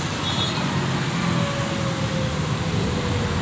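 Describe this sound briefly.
Steady, distant roar of an Air India airliner's jet engines as it rolls for takeoff.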